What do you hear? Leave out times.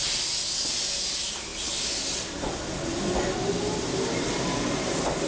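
Keihan 600-series two-car electric train pulling away from the platform.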